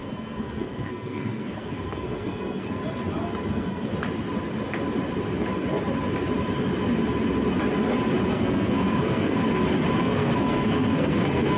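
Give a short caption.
Electric-locomotive-hauled express train arriving at a station platform at slow speed.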